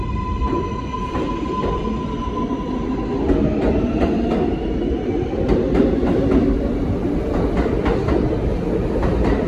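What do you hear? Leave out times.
Kawasaki R142A subway train pulling away.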